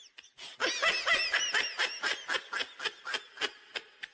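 High-pitched laughter: a quick run of short, rhythmic 'ha' pulses that starts a little under a second in, after a brief quiet moment.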